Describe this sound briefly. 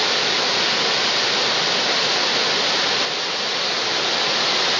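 Water of a wide, low waterfall spilling over stepped rock ledges into a pool: a steady, even rushing hiss.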